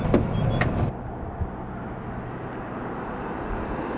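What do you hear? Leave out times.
Electric golf cart rolling, a steady run of tyre and wind noise with no engine note.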